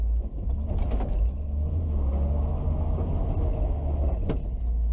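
1977 Toyota Land Cruiser FJ's engine pulling at low speed while the truck crawls over brush and a small tree off-road, heard inside the cabin, with rattling from the body and a sharp knock about four and a half seconds in.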